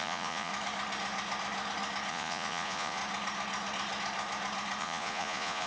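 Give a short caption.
2006 Yamaha Roadliner S's V-twin engine idling steadily through its aftermarket Cobra exhaust pipes: loud, even firing pulses.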